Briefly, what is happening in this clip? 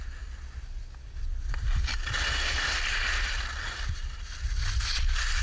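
Skis scraping and hissing over packed snow, with steady low wind noise on the microphone, building in level.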